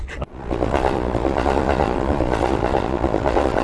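Train running on rails: a steady rolling noise that starts abruptly about half a second in and holds at an even level, with no voice over it.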